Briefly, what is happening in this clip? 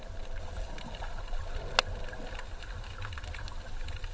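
Water noise heard through a submerged camera: a steady low rumble with a fluttering wash of water sound and a few sharp clicks.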